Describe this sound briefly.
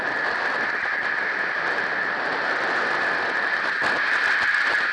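Mountain bike descending fast over dirt and gravel: wind rushing over the bike-mounted camera's microphone and tyres rolling on the loose surface, with a steady high-pitched buzz throughout.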